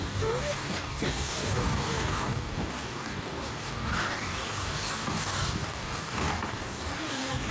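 Radio-controlled short-course trucks racing on a dirt track, their motors whining up and down in pitch over a steady noisy hiss.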